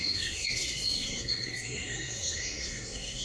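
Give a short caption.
Many small birds chirping and twittering over a steady outdoor noise bed.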